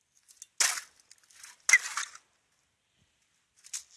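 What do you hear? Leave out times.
Thin sheet ice over a shallow puddle cracking and shattering under a rubber boot. There are about a dozen irregular sharp cracks and crunching breaks, with short quiet gaps between them.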